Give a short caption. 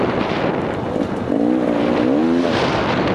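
KTM 300 EXC TPI two-stroke single-cylinder enduro engine revving up under acceleration several times.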